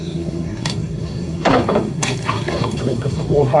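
Light splashing and trickling of water around a fishing line at the side of a small boat, with a few sharp clicks or knocks. There are brief bits of voice.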